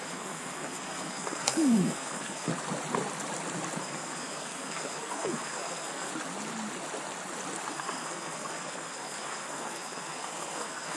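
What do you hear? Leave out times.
Shallow river running over stones in a riffle, a steady rushing and gurgling.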